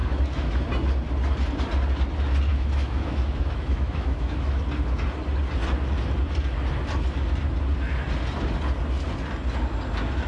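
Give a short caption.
Empty log wagons of a freight train rolling over a rail bridge: a steady low rumble with continual clicking and clacking of the wheels on the rails.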